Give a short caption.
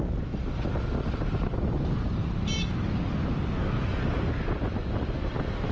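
Steady wind rumble on the microphone over street traffic noise.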